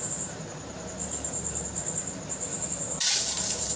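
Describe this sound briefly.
A peeled boiled egg set into hot mustard oil in a kadai.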